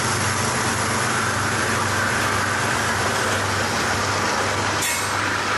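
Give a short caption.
Freight cars of a mixed train (covered hoppers, an autorack, boxcars) rolling past: a steady rumble and rattle of steel wheels on rail with a regular beat, and a few sharp clicks.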